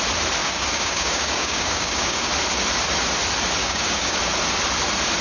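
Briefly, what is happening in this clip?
Steady, even hiss of falling water: a small garden waterfall splashing over rocks, with rain falling.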